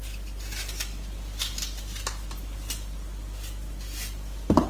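Small kitchen knife cutting and coring raw apples by hand: faint, crisp slicing strokes and scrapes, with a louder knock near the end.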